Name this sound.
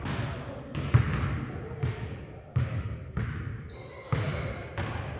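basketball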